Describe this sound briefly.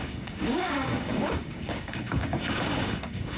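Large Qantas Centenary hard-shell suitcase being unzipped around its edge and opened, with the zipper rasping intermittently. Scattered clicks and knocks come from the shell being handled.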